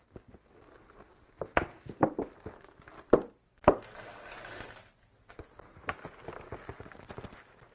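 Potting soil pouring and sliding out of a plastic nursery pot into a planter, with several sharp knocks on the pot and a stretch of soft rustling around the middle.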